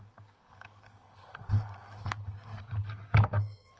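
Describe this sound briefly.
Wind buffeting the microphone of a mountain biker's action camera while riding, a heavy steady rumble with rolling noise.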